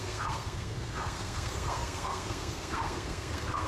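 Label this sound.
dog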